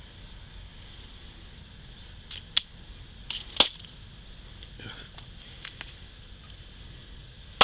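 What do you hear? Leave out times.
Rotten goose eggs being broken open, with about a dozen sharp pops and cracks at uneven intervals.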